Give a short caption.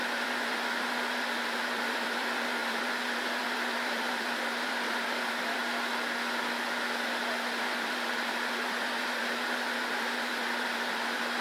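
Steady fan whir of room air-handling equipment with a constant low hum, unchanging throughout.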